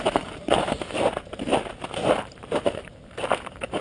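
Footsteps crunching in crusted snow at a walking pace, about two steps a second.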